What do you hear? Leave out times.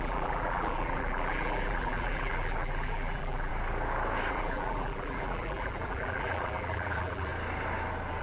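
Police helicopter flying overhead, with a steady low drone from the rotor and engine.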